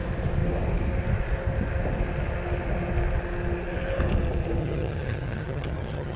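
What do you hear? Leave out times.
Mountain bike rolling along a dirt trail: steady tyre noise with a low hum, frequent small clicks and knocks as the bike rattles over the ground, and wind rumbling on the action camera's microphone.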